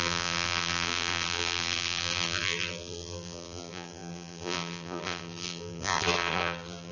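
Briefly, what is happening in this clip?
Water poured into a hot AMC stainless-steel pan crusted with browned chicken residue hisses and sizzles loudly the instant it hits.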